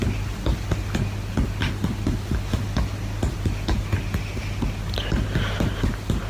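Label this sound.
clicking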